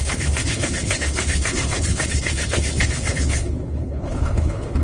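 Palms rubbed briskly together, a rapid rhythmic swishing of skin on skin, which stops about three and a half seconds in. The rubbing warms the palms before they are cupped over the eyes.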